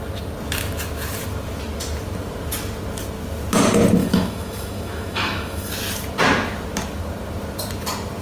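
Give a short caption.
Soft rustling of overripe bananas being peeled by hand.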